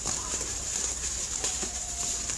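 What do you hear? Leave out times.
Hands crushing and crumbling dry, chalky blocks of baking soda: a continuous run of small crisp crunches and crackles, with crumbs pattering onto the pile.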